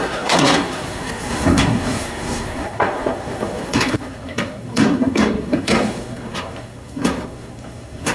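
Phillips screwdriver working the screws out of a dryer door hinge, with a string of irregular clicks and light knocks of metal and plastic as the screws and hinge are handled.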